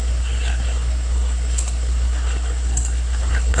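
A few faint computer mouse clicks, a pair about halfway through and more near the end, over a steady low electrical hum.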